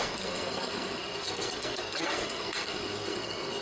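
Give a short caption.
Hand carving gouge cutting into the wooden front of an organ key.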